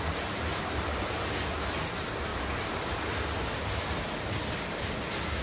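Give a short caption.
Heavy rain falling steadily, a dense even hiss.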